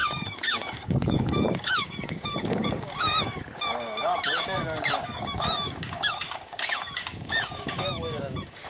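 Wooden toddler push walker squeaking over and over as it rolls, with its wooden wheels rumbling on the dirt road.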